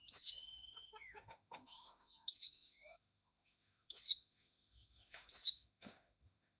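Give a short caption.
Female white-eye (pleci) calling.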